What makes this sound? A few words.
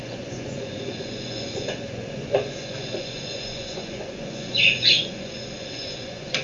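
bird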